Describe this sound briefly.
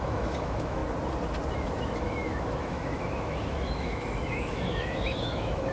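Small songbirds giving short, scattered high chirps over a steady background hiss.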